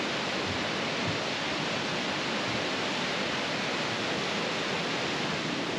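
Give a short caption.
Waterfall rushing steadily as it cascades over rock ledges in a narrow gorge.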